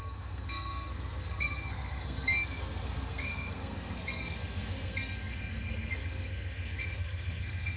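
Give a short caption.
GE P42DC diesel locomotive approaching and passing.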